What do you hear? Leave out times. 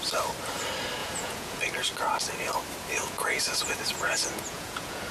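A man whispering close to the microphone, in short phrases with brief pauses between them.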